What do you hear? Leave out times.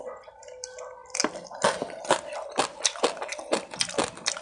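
Close-miked mouth sounds of someone eating rice and fish curry by hand: wet chewing and lip smacks in quick, irregular clicks.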